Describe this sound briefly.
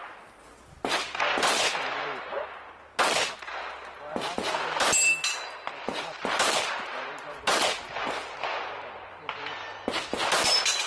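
Pistol shots fired at close range in quick strings with short pauses during a USPSA course of fire.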